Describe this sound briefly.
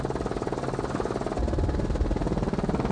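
Helicopter rotor and engine noise: a fast, even chop over a steady low hum.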